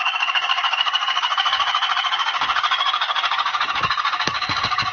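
Sound decoder in a model Class 20 diesel locomotive playing its engine sound through a small speaker: a steady diesel drone with a whine that rises slowly in pitch as the loco picks up speed. A run of quick light clicks comes in about three and a half seconds in.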